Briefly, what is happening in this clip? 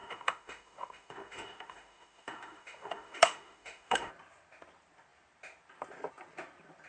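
Irregular plastic clicks and knocks from a stand fan's rotary speed-switch housing being handled and put back together.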